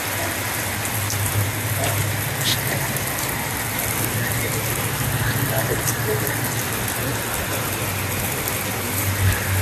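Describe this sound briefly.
Heavy rain falling on a flat concrete rooftop and its puddles, a steady hiss with a few sharp drop ticks.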